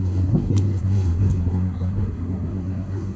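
Hummingbird wings humming close to the microphone as it hovers, a low buzzing drone that comes on suddenly and fades about one and a half seconds in. A few short, faint high ticks sound over it.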